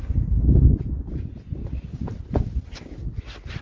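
Footsteps and handling noise on a hand-held microphone, over a low rumble, with a few faint ticks.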